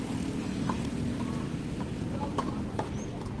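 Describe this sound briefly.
Tennis balls struck by rackets and bouncing on a clay court during a rally.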